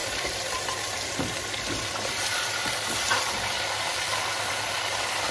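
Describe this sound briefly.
Mutton pieces sizzling steadily as they fry in hot oil in an aluminium pressure cooker, being browned until they change colour. A spatula stirs them, with a few light knocks and scrapes against the pot.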